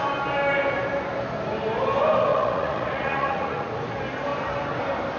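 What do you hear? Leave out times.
Indistinct crowd chatter, many voices overlapping in a large indoor hall.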